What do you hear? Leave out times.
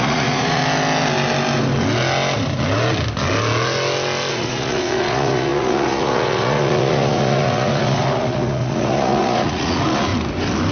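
Lifted mud trucks' engines revving hard as they drive through deep mud, several running at once.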